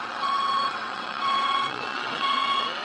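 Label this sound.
reversing beeper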